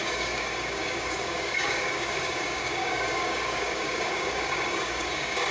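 Steady din of a busy indoor play hall, with no clear speech.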